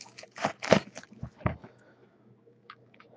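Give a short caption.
Hands handling a trading-card box and its tin, with scattered scrapes, taps and knocks.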